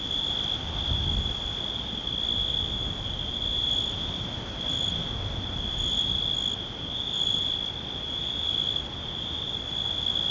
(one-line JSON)
{"title": "Orhei Vechi, Moldova - The Cricket Symphony at Old Orhei", "date": "2018-09-28 20:00:00", "description": "It was at the end of the summer and it started to get cold after the sunset. The recording was done with a Zoom H6 and 2 microphones: Zoom SSH-6 (Shotgun mic) that was hiding in the bushes with the crickets and Shure Sm58 (Omnidirectional mic) some meters away. This is a raw version of the recording. Thank you!", "latitude": "47.31", "longitude": "28.96", "altitude": "118", "timezone": "Europe/Chisinau"}